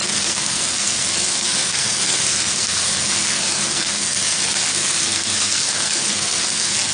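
Smashed burger patties sizzling on a hot flat-top griddle: a steady frying hiss as they sear on the first side before being flipped.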